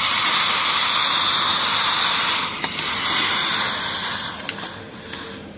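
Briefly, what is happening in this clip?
Hot electric water-heater element, powered directly from solar DC, sizzling in a bowl of ice water: a steady hiss of water flashing to steam on the metal.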